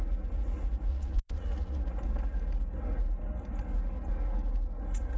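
Wind buffeting the handlebar-mounted camera's microphone while riding a bicycle: a steady low rumble, cut by two brief dropouts to silence about a second in and near the end.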